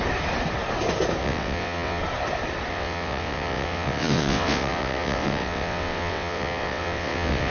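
Steady low rumble of a railway passenger carriage, with a brief clatter about four seconds in.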